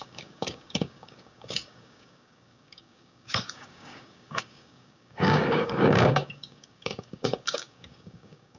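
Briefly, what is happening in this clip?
Irregular clicks, taps and knocks of a screwdriver and hands working on the metal casing and parts of a Seagate ST410800N hard drive being taken apart.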